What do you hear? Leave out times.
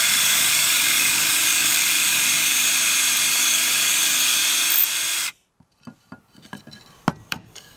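Cordless drill boring holes through a strip of wood.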